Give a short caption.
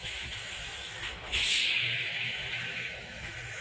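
Double-head CNC laser cutting machine running with a steady air hiss.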